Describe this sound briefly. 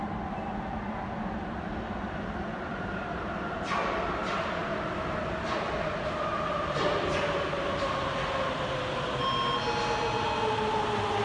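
Sapporo Municipal Subway Toho Line rubber-tyred train pulling into an underground station, slowing as it comes. Its whine falls steadily in pitch and grows louder as the train nears.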